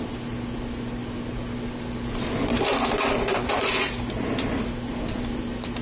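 LEGO Technic plastic parts clicking and clattering in the hands as a gear, axles and a beam are fitted together: a quick run of clicks about two and a half seconds in and one sharp click near the end, over a steady low hum.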